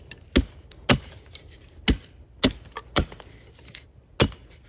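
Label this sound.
chopping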